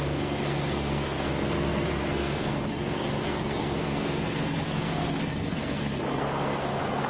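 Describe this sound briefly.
Boat diesel engine running steadily at low revs, with water churning.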